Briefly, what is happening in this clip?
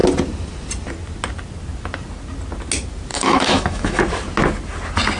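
Hands handling a leather sheath: leather rubbing and scratching.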